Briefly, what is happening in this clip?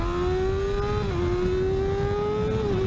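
Kawasaki ZX-6R inline-four sport bike engine under way, heard on board with wind rush.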